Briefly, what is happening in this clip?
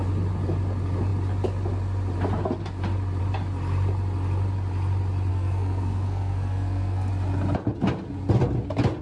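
JCB 3DX backhoe loader's diesel engine running steadily, with scattered clanks and knocks of rock and steel bucket.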